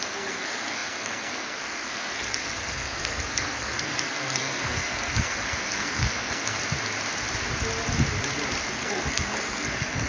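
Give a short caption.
Heavy rain falling steadily, a dense even hiss of rain on the ground, foliage and roofs.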